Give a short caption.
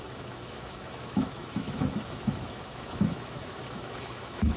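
Beef and onions simmering in a stainless steel sauté pan, a steady low hiss.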